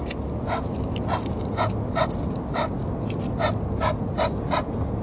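Egyptian goose making a string of short, husky, breathy calls at an uneven pace of about two a second.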